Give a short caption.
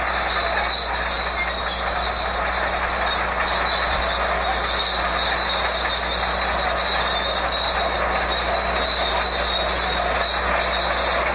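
Caterpillar D8 crawler tractor working under heavy load as it drags a deep plough: a steady diesel engine drone with metallic squealing and clatter from its steel tracks.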